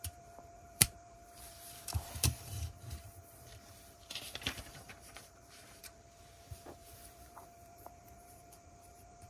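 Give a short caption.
Lego pieces being handled and pressed together: scattered sharp plastic clicks.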